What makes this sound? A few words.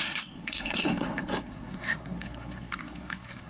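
glass jar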